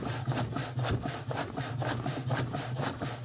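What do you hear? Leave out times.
Wooden hide breaker in use.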